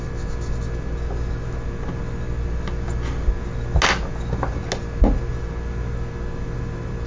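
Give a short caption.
Carving knife cutting chips from a basswood block: scattered light clicks and taps of blade on wood.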